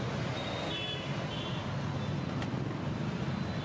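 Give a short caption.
Steady road traffic with several short vehicle horn toots.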